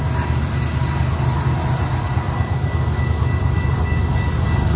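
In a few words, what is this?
freight train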